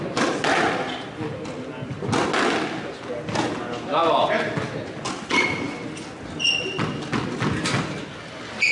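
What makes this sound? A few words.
squash ball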